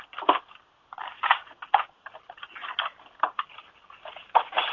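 Paper and cardstock being handled and shifted at a paper trimmer: irregular rustles, taps and clicks.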